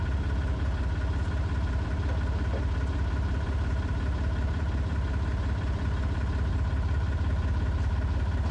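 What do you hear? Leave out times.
Engine of the machine lowering the tractor cab, running steadily at idle with a low hum and a few steady whining tones.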